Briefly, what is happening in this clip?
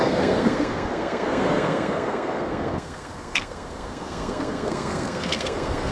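Small sea waves breaking and washing up the sandy shore.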